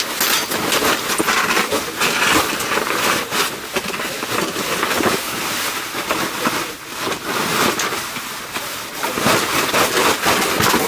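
Folding camp cot being packed away: fabric rustling and the metal frame clicking as it is folded and pushed into its nylon carry bag, with one sharp snap about half a second in.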